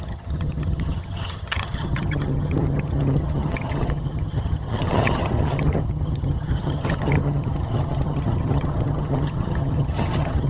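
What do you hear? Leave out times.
Wind rushing over a helmet-mounted camera's microphone as a BMX bike rides fast around the track, with the rumble of the tyres and scattered knocks over bumps.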